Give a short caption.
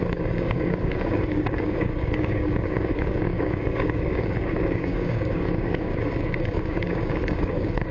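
Honda Pioneer 1000 side-by-side's engine running steadily under way on a rough dirt trail.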